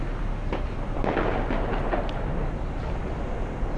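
Dynamite blasts echoing around the hills: about half a dozen sharp bangs, the loudest about a second in, each followed by a rolling echo, over a steady low rumble.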